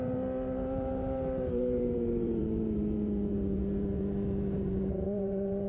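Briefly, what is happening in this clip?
Yamaha R6's high-revving inline-four engine through an Akrapovic Evolution Racing exhaust, running hard as the bike is ridden, its pitch rising and falling slowly with several quick steps along the way.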